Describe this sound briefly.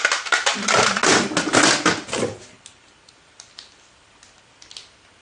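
Hand impact driver being struck to loosen a Phillips screw in a lawn tractor's plastic footrest.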